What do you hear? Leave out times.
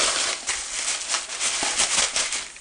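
Plastic bubble wrap crinkling and rustling in irregular crackles as hands handle and unwrap a wrapped foam fuselage.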